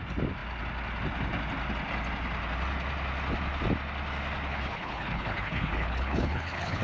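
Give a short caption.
Heavy diesel engines running as a wheel loader works around tipper trucks, the engine note stepping up and down a few times. Wind buffets the microphone in repeated gusts throughout.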